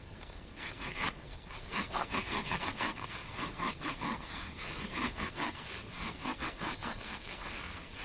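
Footsteps crunching through dry leaf litter and twigs, a few steps a second, over a faint steady chirring of insects.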